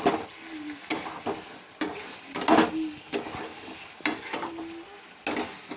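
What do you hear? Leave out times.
Chicken curry sizzling in a steel wok-style pan, with a utensil repeatedly scraping and knocking against the metal.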